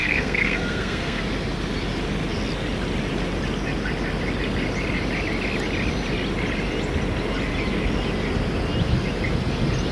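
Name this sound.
rooster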